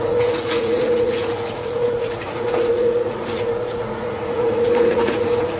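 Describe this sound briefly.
Upright bagless vacuum cleaner running on carpet.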